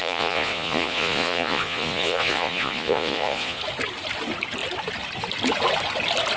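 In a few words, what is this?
sea waves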